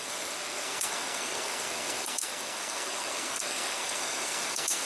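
Scattered sharp, light clicks, some in quick pairs, as the thin steel rails of a piston's oil-control ring are worked out of the ring groove by hand.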